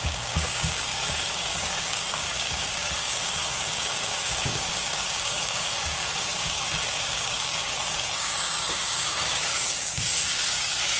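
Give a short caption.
A slice of smoked picnic ham sizzling steadily in hot fat and drippings in a nonstick frying pan, nearly done.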